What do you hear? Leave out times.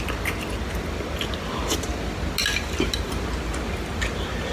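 Eating sounds: scattered sharp clinks and taps of a metal utensil against a white ceramic rice bowl and plate, about a dozen spread irregularly, with quieter mouth sounds of chewing between.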